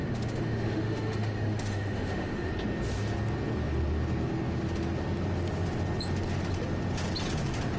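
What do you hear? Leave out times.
Interior of a 2002 Blue Bird transit bus under way: its Cummins ISC inline-six diesel and Allison B400R automatic transmission running steadily, with a thin high whine through most of it and scattered rattles from the cabin.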